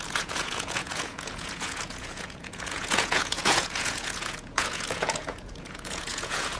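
Clear plastic shipping bag crinkling as a rolled diamond painting kit is pulled out of it, loudest about two and a half to three and a half seconds in.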